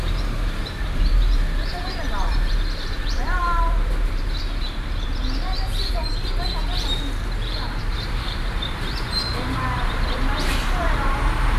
溫泉路125號, Checheng Township - Small village
In front of the store, traffic sound, Dog barking, Birds sound, Small village
Pingtung County, Taiwan, 2 April 2018, 17:44